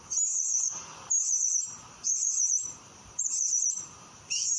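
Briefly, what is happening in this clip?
Male blue-crowned hanging parrot calling.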